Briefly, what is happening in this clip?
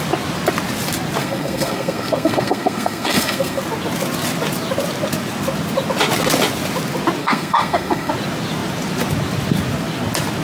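Two fighting roosters, a Đông Tảo and a native Vietnamese gamecock: scattered wing flaps and sharp knocks as they strike at each other, a few of them loud.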